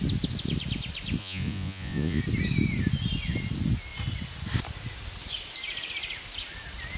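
Forest birds singing, with rapid trills and short warbling phrases, over a gusty low rumble of wind on the microphone that dies down about four seconds in. A single sharp click comes shortly after.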